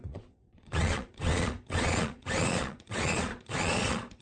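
Ninja electric chopper pulsed in about seven short bursts, roughly one and a half a second, each whir rising and then dropping in pitch as the blade chops tomatoes, onion and hot peppers in the bowl. A few clicks and knocks come in the first second as the motor head is set on.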